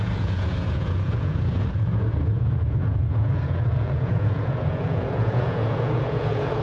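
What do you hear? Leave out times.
A pack of open-wheel modified dirt-track race cars at racing speed, their engines at high revs in a loud continuous drone.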